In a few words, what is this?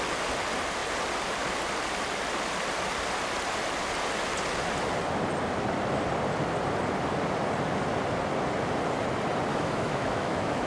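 stream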